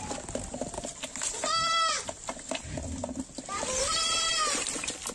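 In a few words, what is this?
goat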